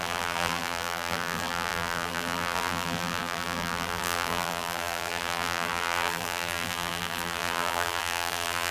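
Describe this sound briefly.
Dakgalbi sizzling on a hot cast-iron cauldron lid, with wooden spatulas stirring and scraping the chicken and cabbage.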